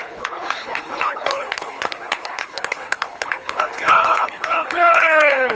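Scattered hand clapping from spectators, sharp separate claps several a second. In the last two seconds, high-pitched voices call out, one sliding down in pitch.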